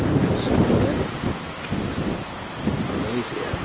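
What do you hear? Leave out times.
Gusty wind buffeting the camcorder microphone, rising and falling unevenly in rumbling gusts.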